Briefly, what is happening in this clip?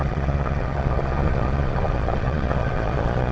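Kawasaki Versys 650's parallel-twin engine running steadily at low speed, with the tyres crunching and rattling over loose slag gravel as the bike shakes on the rough surface.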